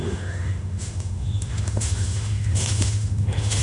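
Scattered light crackles and ticks of dry fallen leaves, as of feet shifting in the leaf litter, over a steady low rumble.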